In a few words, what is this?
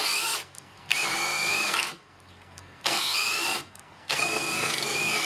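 cordless drill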